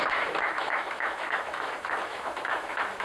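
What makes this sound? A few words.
audience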